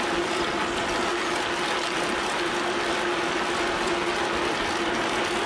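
Bicycle rolling along a paved trail: a steady rush of tyre and wind noise on the microphone, with a steady low hum under it and a few faint clicks.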